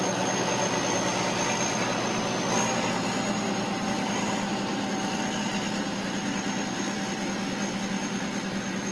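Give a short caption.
Tracked rice combine harvester running as it cuts through the crop.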